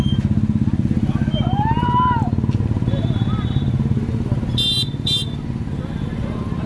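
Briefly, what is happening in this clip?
A vehicle engine idling steadily close by, with a fast even pulse.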